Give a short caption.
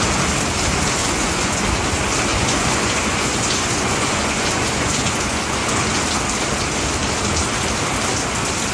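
Steady rain falling on a shingled roof and broad leaves, an even rushing patter with scattered sharper drop ticks.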